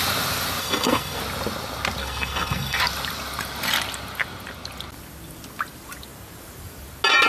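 Water pouring into an aluminium cooking pot of duck, peanuts and lotus seeds, stopping right at the start. A metal ladle follows, stirring with a few scattered clinks and scrapes, then a loud metallic clank about three quarters of the way in as the aluminium lid goes on the pot.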